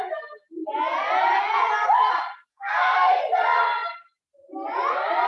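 A class of young martial arts students shouting together in unison, in four loud bursts of a second or two each, cut off sharply into silence between them.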